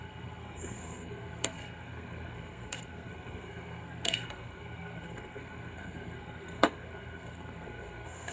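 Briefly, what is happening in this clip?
A spoon clinking against a red ceramic bowl as a chopped vegetable salad is tossed.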